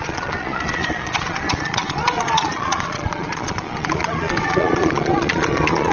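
A horse's hooves clip-clopping fast on asphalt as it pulls a two-wheeled racing cart, under men's shouts and the low, steady running of a vehicle engine alongside.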